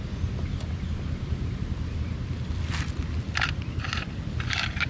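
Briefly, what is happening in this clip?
Plastic toy vehicles being handled and set down on gravel.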